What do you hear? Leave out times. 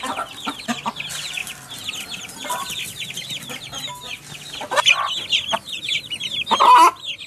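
A brood of chicks peeping continuously in rapid, high, falling chirps, with a few louder clucks from adult chickens breaking in.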